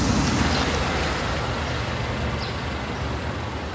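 Street traffic: a car passing close by at the start, over a steady low rumble of traffic that eases off slightly.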